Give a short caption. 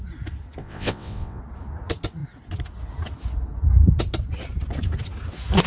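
Scattered sharp metallic clicks and clinks of a long-handled socket wrench tightening a car's wheel nuts, over a low rumble.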